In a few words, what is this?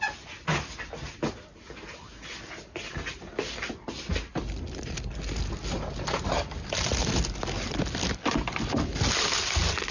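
plastic bag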